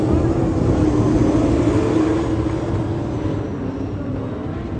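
Dirt modified race cars' V8 engines running hard around the track. The sound is loud at first and fades gradually after about two and a half seconds as the cars pull away.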